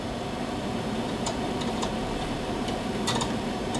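Steady low background hum and hiss, with a few faint, light clicks scattered through it.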